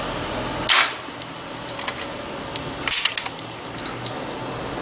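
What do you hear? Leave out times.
Cutaway motorcycle engine demonstration model with its gearbox gears exposed, giving about a dozen sharp, irregularly spaced clicks and clunks over a faint low hum.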